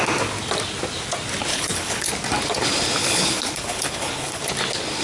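Scattered light clicks and ticks, irregular and a few each second, from a hand handling parts and plastic connectors in the engine bay, with a faint hiss behind.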